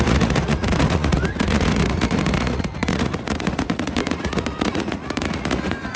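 Aerial fireworks display going off in a dense barrage, many rapid bangs and crackles overlapping without a break.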